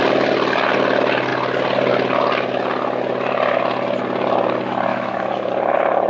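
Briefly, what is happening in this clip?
The Douglas AD-4N Skyraider's 18-cylinder twin-row radial engine (Wright R-3350) running at display power as the aircraft makes a pass.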